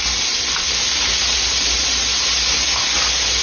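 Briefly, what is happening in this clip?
Steady even hiss.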